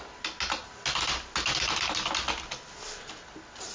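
Computer keyboard being typed on in short, quick runs of keystrokes, the strokes growing sparser in the last second or so.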